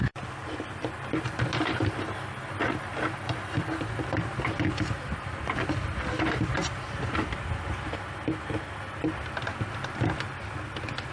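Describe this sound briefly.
Scattered light clicks and knocks of hard plastic toys being handled: pony figures pushed into a plastic toy train car on a wooden table.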